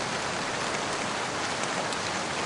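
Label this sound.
rain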